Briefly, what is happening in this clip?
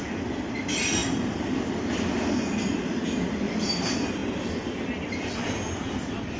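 Double-stack intermodal freight train's railcars passing close by: a steady rumble of wheels on the rails.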